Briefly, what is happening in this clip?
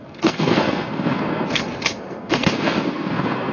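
Shotguns firing at a passing duck.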